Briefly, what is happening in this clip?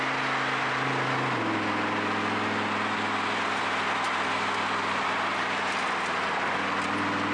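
Cars driving slowly side by side: a steady engine note whose pitch shifts in steps as the speed changes, over an even rush of wind and tyre noise.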